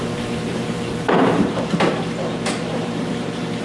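Acrylic aquarium lid knocked while being handled: one sharp clack about a second in, then two faint clicks, over a steady low hum.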